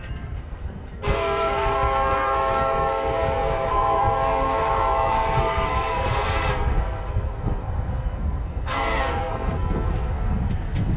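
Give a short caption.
Diesel freight locomotive horn sounding the grade-crossing signal.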